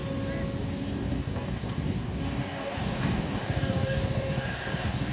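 Small engine running steadily at an even pitch: the engine of a water pump pumping water out of the pond.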